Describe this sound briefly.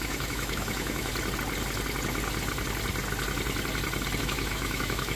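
Tempest pond filter being flushed during a clean.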